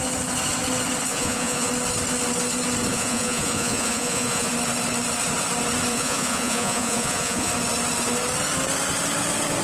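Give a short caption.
A Claas Jaguar 950 forage harvester runs steadily while chopping maize. Its machine drone carries a constant high whine.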